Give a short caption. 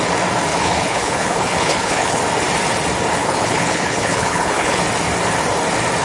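Sugar-and-vinegar syrup boiling hard in a pot on a gas stove, a steady hissing bubble, with a few faint clicks of a wooden spoon against the pot.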